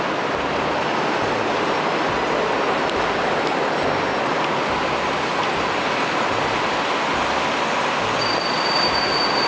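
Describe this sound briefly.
Busy city-street traffic.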